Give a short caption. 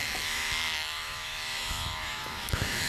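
Electric hair clippers buzzing steadily as they cut the short hair at the back of a man's head.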